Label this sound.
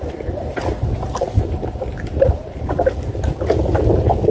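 wind and water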